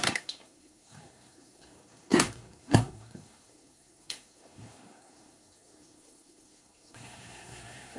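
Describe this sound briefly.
Dry pasta dropped by hand into a stainless steel pot of water, in short irregular bursts of clatter and rustle with a few single clicks.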